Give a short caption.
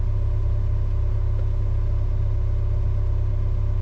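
Diesel engine of a John Deere 60G mini excavator running steadily.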